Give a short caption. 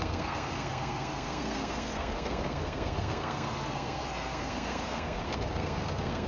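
Norwood LumberMate 2000 portable band sawmill running, its gas engine steady as the band blade saws boards off a white oak cant.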